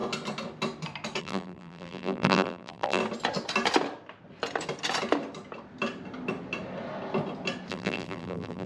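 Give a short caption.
Metal hand tools and plumbing parts clanking and rattling in short, irregular bursts.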